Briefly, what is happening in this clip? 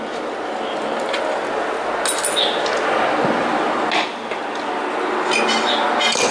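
Steel-cored microwave-oven transformers clinking and knocking as they are picked up, set down on concrete and stacked on one another. There are a dozen or so sharp metal impacts at irregular intervals, some in quick little clusters.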